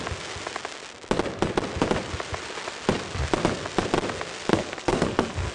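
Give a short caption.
Broekhoff Magnum P.I. 288-shot compound firework cake firing.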